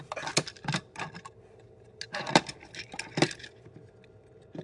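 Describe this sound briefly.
Scattered small clicks, taps and rustles of hands handling wires, connectors and a plastic project box while wiring a controller board, in irregular clusters, over a faint steady hum.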